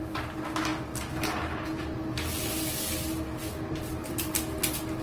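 Plastic carrier sheet of a large decor transfer rustling and sliding across a paper-covered surface: a few swishes, a long hiss about halfway through, then quick crinkling as hands press and smooth it down. A steady low hum runs underneath.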